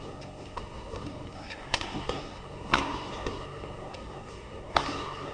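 Badminton rackets striking the shuttlecock during a doubles rally: a few sharp hits, roughly a second apart, over a steady hall background.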